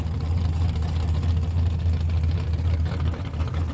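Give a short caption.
Fox-body Mustang drag cars idling at the starting line with a steady low rumble, the engines stepping up briefly now and then as the cars roll into the lanes.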